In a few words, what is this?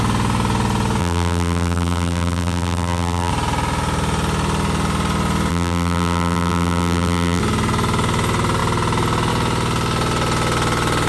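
combine harvester engine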